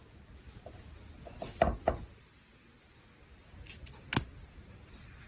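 A few faint clicks, then a single sharp snap near the end as a blanched green bean is broken between the fingers; the clean snap marks the bean as cooked crisp-tender.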